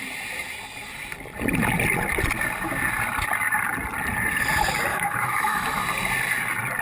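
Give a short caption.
Scuba diver breathing through a regulator underwater, heard through a camera's waterproof housing: exhaled air bubbling out in long rushes, each starting abruptly, about four of them.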